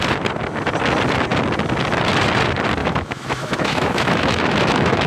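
Loud, gusty wind buffeting the microphone, with the rush of a boat on choppy sea beneath it; a brief lull about three seconds in.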